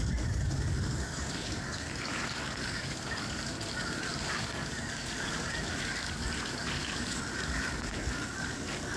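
A flock of geese honking in the distance, a continuous overlapping chatter, with a low rumble on the microphone in the first second or so.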